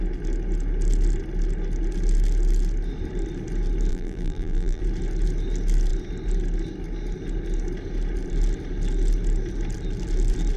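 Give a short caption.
Bicycle riding over a rough, coarse road shoulder: steady wind rumble on the mounted camera's microphone, with the tyres grinding on the surface and frequent small rattles.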